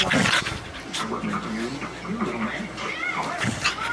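Shetland sheepdog growling and barking as it goes for a hand, with a loud burst of scuffling just after the start.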